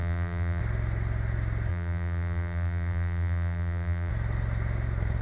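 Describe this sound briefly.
Triumph Bonneville T120 parallel-twin engine running steadily at road speed.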